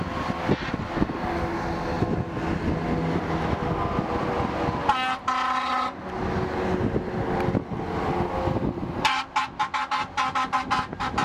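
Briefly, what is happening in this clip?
Eight-wheeled airport crash tender driving past with heavy engine and tyre noise.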